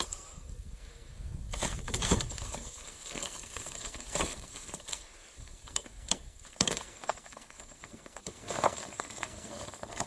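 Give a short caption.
Gravel crunching, with scattered clicks, as a car is let down off a trolley floor jack onto its wheel.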